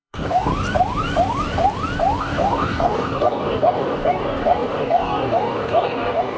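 Fire engine siren on a fast yelp, each tone rising and dropping back about two and a half times a second, heard from inside the moving truck over engine and road noise. The sound cuts out for a moment just after the start.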